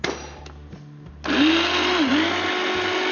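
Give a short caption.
A few clicks and knocks.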